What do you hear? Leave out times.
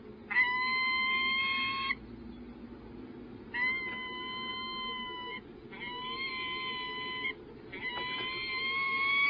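Peregrine falcon calling.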